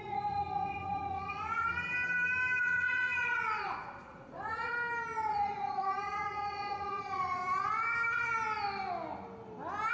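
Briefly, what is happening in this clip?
Domestic cats in a face-off caterwauling.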